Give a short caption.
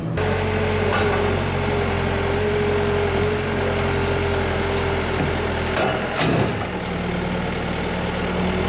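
Diesel engine of a JLG telehandler running while it carries a large log, with a thin steady whine over the engine note.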